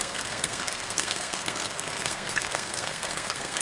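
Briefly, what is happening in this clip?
Steady rain falling into a shallow puddle of standing water: a constant hiss dotted with many small drop splashes and now and then a louder plink.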